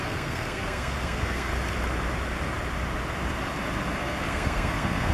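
Sea water washing over a rocky, seaweed-covered shore, with wind on the microphone.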